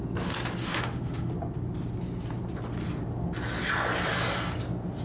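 Ka-Bar combat knife blade slicing through a sheet of scrap paper in one stroke about three and a half seconds in, a sharpness test. A couple of light clicks come first as the knife and paper are picked up.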